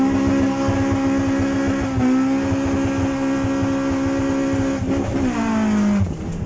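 A Nissan's engine and exhaust revving hard under acceleration, heard from inside the cabin: the engine note holds high and steady, then falls away about four and a half seconds in as the driver lifts off.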